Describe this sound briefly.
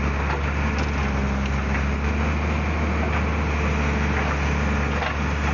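Mitsubishi excavator's diesel engine running steadily at working revs while the hydraulics move the boom and bucket.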